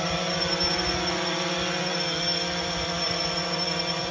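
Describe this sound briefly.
DJI Phantom 3 Standard quadcopter's four electric motors and propellers spinning up.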